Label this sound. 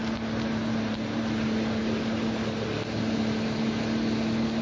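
jet ski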